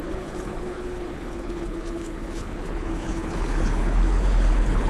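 Road noise of a bicycle ride: wind rumbling on the microphone, growing stronger about two-thirds of the way through, over tyre and traffic noise, with a steady mid-pitched hum for the first few seconds.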